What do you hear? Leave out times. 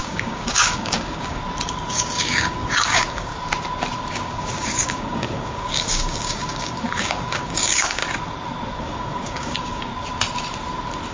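Paper wrappers being peeled and torn off soft pastel sticks: a long irregular series of short rips and crinkles, with a few sharp clicks.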